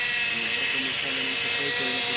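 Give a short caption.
A Mitsubishi Lancer's engine just started and running at idle with its CVT oil pan off.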